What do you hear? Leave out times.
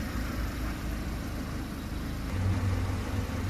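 Road traffic noise in a field recording.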